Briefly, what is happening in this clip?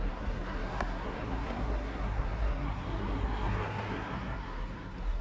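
Wind rushing over the microphone and tyre noise of a bicycle rolling along a road, a steady low rumble with a few sharp clicks and rattles scattered through it.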